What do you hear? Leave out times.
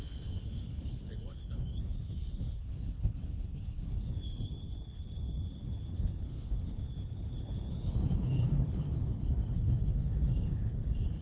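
Strong wind buffeting the microphone in a heavy, gusting rumble.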